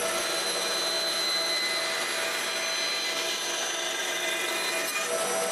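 Bandsaw running steadily, its blade cutting a curved line through a wooden board.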